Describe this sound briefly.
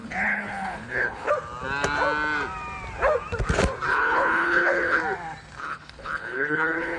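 Cattle mooing repeatedly as calves are herded along.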